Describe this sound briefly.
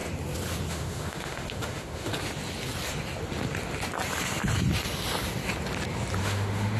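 Footsteps and clothing rustle of a person walking with a handheld phone, with scattered clicks of handling noise on the microphone.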